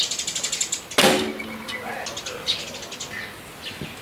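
A barebow recurve shot: the bowstring is released with one sharp snap about a second in, followed by a brief ringing of the string and limbs. Before it comes a fast run of high ticks, and faint high chirps follow later.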